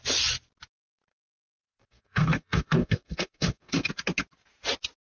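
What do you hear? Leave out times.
Handling noise from a homemade steel angle-grinder stand as the mounted grinder is moved by hand.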